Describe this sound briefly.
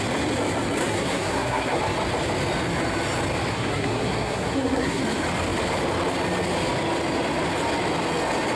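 Double-stack intermodal well cars rolling past close by: a steady rumble and rattle of steel wheels on rail, with a faint squeal rising briefly a couple of times.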